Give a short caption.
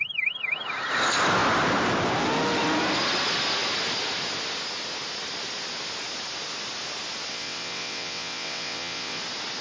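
Audio from a camera mounted on a high-power rocket in flight.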